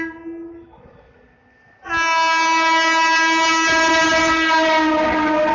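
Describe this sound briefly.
An Indian Railways WAG-7 electric freight locomotive sounds its horn in two long, steady blasts.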